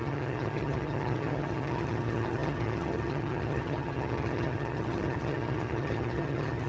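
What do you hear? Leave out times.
A train's engine running steadily under way, heard from inside the driving cab, over wheel-on-rail running noise.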